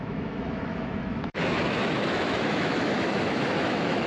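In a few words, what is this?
ocean surf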